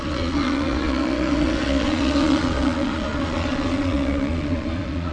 Silverstone Circuit, Towcester, UK - british motorcycle grand prix 2019 ... moto two ... fp3 ...
britsish motorcycle grand prix 2019 ... moto two ... free practice three ... maggotts ... lavalier mics clipped to bag ...
24 August, ~11:00